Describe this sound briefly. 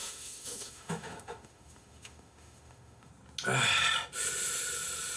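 A man breathing hard through his mouth against the burn of very spicy food.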